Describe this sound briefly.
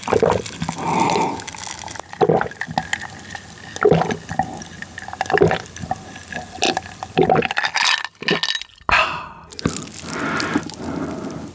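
Iced cola drunk from a glass, heard very close: swallows, fizz and liquid sounds in two long draughts with a short quiet pause between them.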